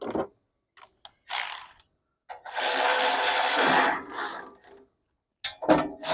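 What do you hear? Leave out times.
Cordless electric ratchet spinning the 14 mm bolt off an exhaust head pipe.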